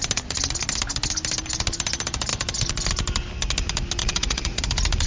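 Small hammer tapping quickly and lightly on a homemade adapter post, driving it into a friction-fit socket on an aluminium kayak scupper cart. The taps come in fast even runs, several a second, with a couple of brief pauses.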